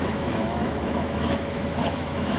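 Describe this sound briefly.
Trial truck's diesel engine running under load as it crawls up a steep rocky gully.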